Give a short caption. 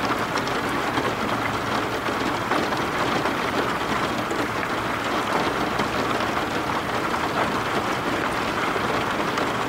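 Steady rain: an even hiss with faint, scattered ticks of drops, unchanging throughout.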